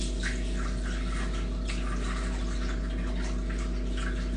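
Water poured from a bottle into a Thermomix's stainless-steel bowl, a thin trickle with faint splashes. A steady low hum runs beneath it.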